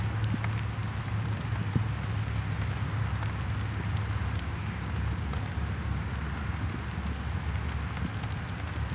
McKinley St NW, Ramsey, MN, USA - Ramesy - Staples Subdivision
Recording made next to the Staples Subdivision rail road tracks in Ramsey, Minnesota. One train goes by during the recording. It was a rainy March day and the recorder was being sheltered by a cardboard box so the sound of the rain on the box can be heard aas well as drops falling on the windscreen. This location is adjacent to a garbage truck depot as well as a gravel pit so noises from that can also be hear. Nearby Highway 10 traffic can be heard as well.
This was recorded with a Zoom H5